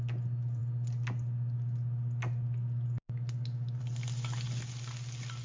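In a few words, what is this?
frying pan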